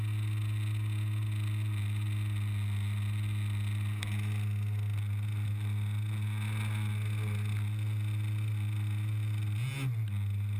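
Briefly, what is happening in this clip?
Small engine of a radio-controlled car running up close to an onboard camera, mostly a steady drone.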